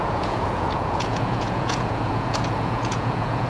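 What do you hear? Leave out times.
Steady low hum of an idling vehicle engine, with scattered faint clicks over it.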